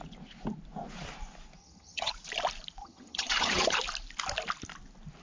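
Water splashing in short bursts as a hooked panfish thrashes at the surface beside a kayak and a hand grabs at it in the water, the loudest splashes about two and a half and three and a half seconds in.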